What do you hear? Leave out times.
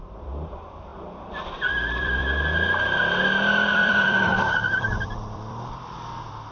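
Ford Fiesta 1.0 car accelerating hard toward and past the camera.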